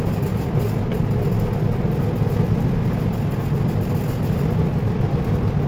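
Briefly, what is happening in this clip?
Steady low rumble in the background, even and unbroken.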